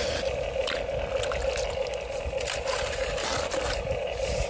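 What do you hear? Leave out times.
Plastic remote-control toy vehicle at work, with a steady mid-pitched motor whir and a few short plastic scrapes and knocks.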